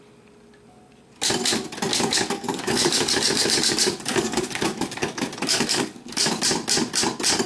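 L C Smith Super Speed manual typewriter being typed on quickly: a fast, even run of typebar strikes against the platen starts about a second in, with a brief pause near three-quarters through.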